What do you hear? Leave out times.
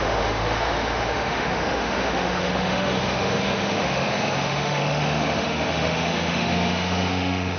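A vehicle engine running with a steady low hum.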